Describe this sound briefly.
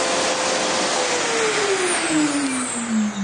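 Festool random-orbit sander running steadily against the hardwood edge of a cutting board, rounding it over.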